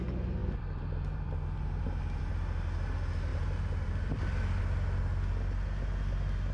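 4x4 truck engine running steadily at low speed, a deep even drone; its note shifts about half a second in.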